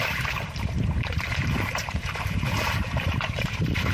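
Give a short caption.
Bare feet wading through shallow water and soft mud, with irregular squelching and sloshing steps.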